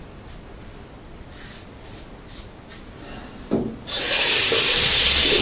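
Short, faint scraping strokes of a Mühle R41 safety razor over lathered stubble. About three and a half seconds in there is a knock, then a sink tap runs water for about two seconds, loudly, and is shut off.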